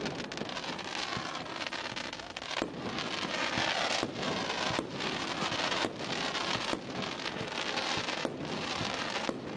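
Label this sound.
fireworks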